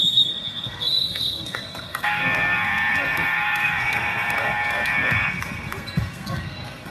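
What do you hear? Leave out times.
Basketball game sounds in a gym hall: a ball being dribbled on the court and voices of players and spectators.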